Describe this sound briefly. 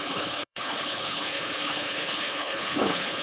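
Hydraulic CNC exhaust-pipe bending machine running, a steady mechanical hum with constant tones.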